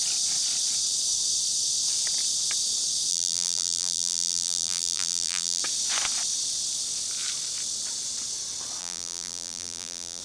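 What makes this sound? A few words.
insect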